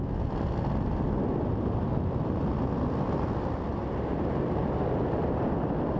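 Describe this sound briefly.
Powered paraglider engine and propeller running steadily in flight, mixed with wind rushing over the microphone.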